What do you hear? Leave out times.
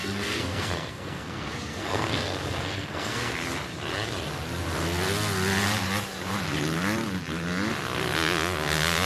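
Motocross race bikes' engines revving up and down repeatedly as several bikes brake into and accelerate out of a dirt corner, one passing after another.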